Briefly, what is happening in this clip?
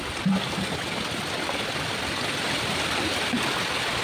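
Water running steadily from hoses into a steel basin, with scattered splashes and knocks as a plastic dipper scoops water out of the basin.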